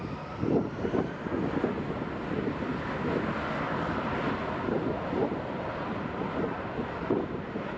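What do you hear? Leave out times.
Airbus A321-231's twin IAE V2500 turbofan engines at high power as the airliner rolls down the runway on its takeoff run.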